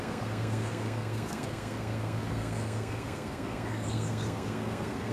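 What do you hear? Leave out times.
Countryside ambience.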